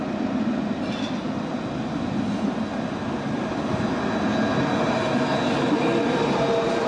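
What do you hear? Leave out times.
Alstom Citadis tram running past at close range, its rolling rumble growing louder as it approaches.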